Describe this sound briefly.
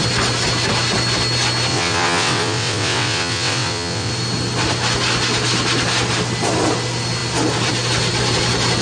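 Pet blow dryer at a dog wash station running steadily through its hose, blowing air into a wet dog's coat: a constant low hum under a rushing hiss of air, with a faint steady high whine.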